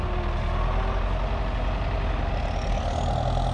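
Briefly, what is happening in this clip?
David Brown 996 3.6-litre four-cylinder diesel tractor engine idling steadily with a diesel knock.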